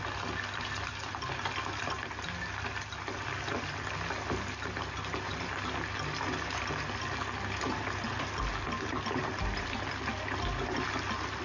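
Flour-dusted chicken pieces deep-frying in hot olive oil in a saucepan: a steady, dense sizzle and crackle of bubbling oil. The flour coating keeps the oil from spattering much.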